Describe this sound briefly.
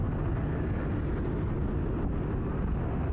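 Steady wind and traffic rumble from riding a motorbike through street traffic, heaviest in the low end.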